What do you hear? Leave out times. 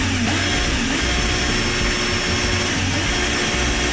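DeWalt DCD710 12-volt cordless drill/driver driving a mounting bolt down through the cabinet floor into an over-the-range microwave. The motor speed rises and falls as the trigger is eased, driven slowly so the threads don't strip.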